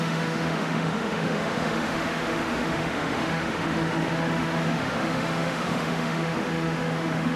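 Blue centrifugal "Gale Force" air mover blowing to dry a flooded basement floor: a steady whir with a low hum, holding constant.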